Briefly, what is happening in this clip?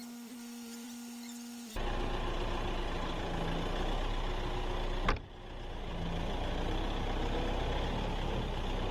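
Kioti RX7320 utility tractor's diesel engine running as the tractor drives, heard from the operator's seat.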